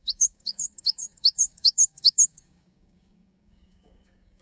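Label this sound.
tit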